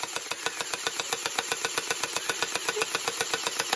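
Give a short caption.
Anstoy electric gel ball blaster firing on full auto.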